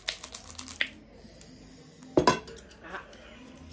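Chopsticks clicking and tapping against ceramic plates of noodles, several light sharp clicks in the first second.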